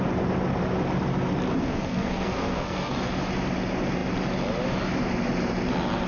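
Motorboat engine running steadily under way, a constant hum with wind noise on the microphone.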